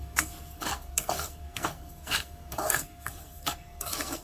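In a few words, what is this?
stirring spoon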